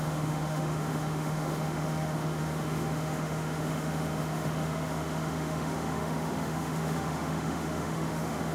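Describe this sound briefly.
Land Rover's engine and road noise heard from inside the cab while cruising at steady motorway speed: a constant low drone that does not change.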